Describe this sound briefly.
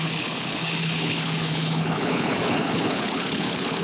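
A hammer tapping on a stacked leather boot heel, irregular sharp taps over a steady machine hum.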